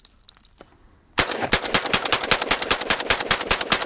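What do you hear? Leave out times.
Typhoon Defense F12, a gas-operated semi-automatic 12-gauge AR-pattern shotgun, firing in several fast strings of shots with short pauses between them.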